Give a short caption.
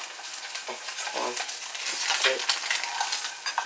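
Butter and an egg sizzling in a frying pan, with a spatula scraping and clicking against the pan bottom.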